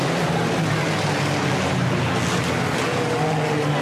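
Several sport compact race cars' four-cylinder engines running on a dirt oval at once, their engine notes rising and falling as they lap.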